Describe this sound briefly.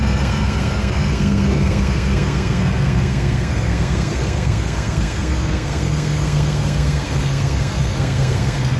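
Running noise of a K-set electric multiple unit, heard inside the carriage: steady wheel-on-rail rumble from wheels carrying a flat spot, growing quieter as the train slows.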